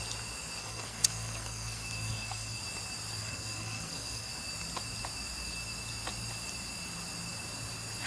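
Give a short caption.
Two cats eating dry kibble from a plastic tub.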